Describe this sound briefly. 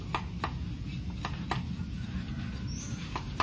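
Wood fire crackling under bamboo tubes of sticky rice.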